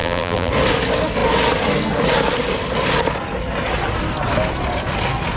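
Busy street-market background noise: a steady low rumble under general bustle, with no clear speech.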